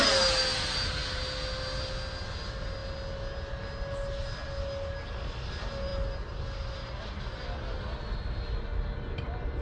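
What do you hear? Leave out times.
Electric ducted fan of a Freewing L-39 RC model jet whining in flight.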